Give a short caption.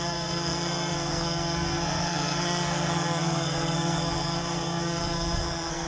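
DJI Phantom 3 Standard quadcopter hovering on Master Airscrew propellers: the four rotors give a steady whine of many stacked tones over a strong low hum and a high hiss.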